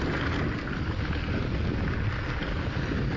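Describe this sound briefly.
Rockrider mountain bike rolling over rocky dirt singletrack: steady tyre noise with frequent knocks and rattles as it goes over stones and bumps, and wind on the microphone.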